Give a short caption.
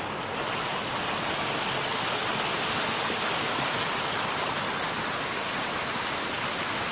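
Small waterfall on a creek, water rushing steadily.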